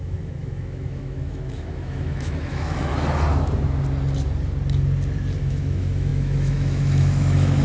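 Light flatbed truck's engine running as it approaches along the road, growing steadily louder.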